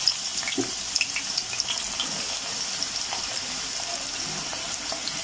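Sliced onions sizzling in hot oil in a karahi: a steady hiss with scattered small crackles and pops.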